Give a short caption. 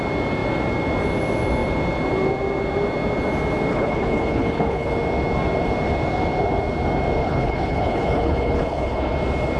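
Inside a WMATA 7000-series Metro railcar under way in the tunnel: a steady running rumble of wheels on rail.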